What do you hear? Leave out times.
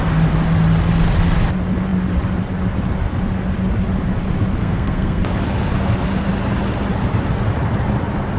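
Road traffic on a city street with a steady low hum, heard while riding.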